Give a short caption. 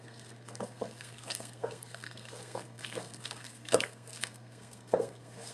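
Silicone spatula stirring and scraping a thick cookie dough of creamed butter, sugar and egg around a glass mixing bowl.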